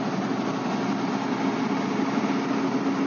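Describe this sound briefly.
Diesel engine of a motor grader running steadily as it levels a crushed-stone road base.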